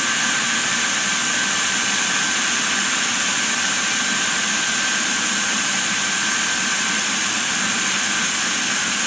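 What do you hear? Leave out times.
Sawmill log band saw (headrig) running and sawing through a log: a loud, steady mechanical hiss with a high steady whine.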